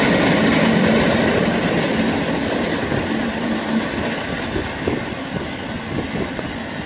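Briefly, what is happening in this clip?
Class 37 diesel locomotive with its English Electric V12 engine, running through with a test train in tow.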